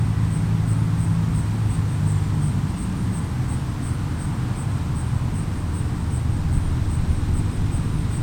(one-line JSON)
{"title": "Mallory Ave, Milwaukee, WI - Summer day on porch in Milwaukee", "date": "2010-08-21 15:55:00", "description": "On our front porch on a summer day. Rode M3 pair -> Behringer Xenix 802 -> Olympus LS-10.", "latitude": "42.95", "longitude": "-87.94", "altitude": "232", "timezone": "America/Chicago"}